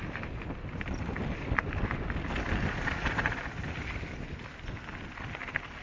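Downhill mountain bike ridden fast over a dirt forest trail: a steady low rumble of tyres on the ground, broken by frequent sharp clicks and knocks as the bike rattles over bumps.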